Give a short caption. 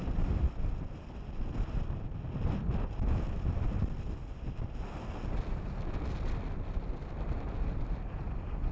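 Storm wind buffeting the microphone in heavy gusts over the rush of heavy surf breaking on a rocky shore.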